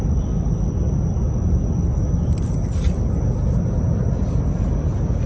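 Steady low rumble of outdoor background noise with a faint high steady tone above it, and a couple of faint brief rustles about halfway through.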